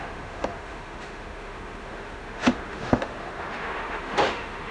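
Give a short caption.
Rubber shift boot being worked by hand onto a BMW E46 shift lever: scattered clicks and knocks as the parts are handled.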